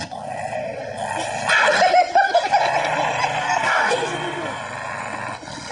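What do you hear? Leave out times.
A dog growling and whining over its chew bone in long, wavering, rising-and-falling sounds, guarding the bone.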